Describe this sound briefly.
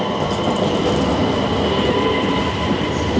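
Regina X52 electric multiple unit pulling away and gathering speed past the listener.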